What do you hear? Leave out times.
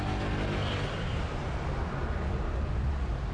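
Street traffic: a vehicle drives past.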